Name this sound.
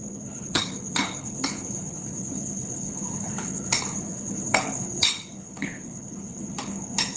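spoon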